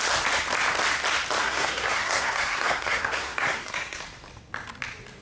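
Audience applauding: dense clapping that starts right away, holds for about three and a half seconds, then thins out to a few scattered claps.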